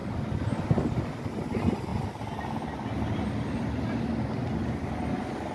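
City road traffic: car engines and tyres making a steady rumble.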